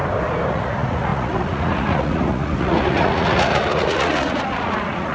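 Air-show aircraft passing low overhead, a loud continuous roar whose pitch falls as it goes by.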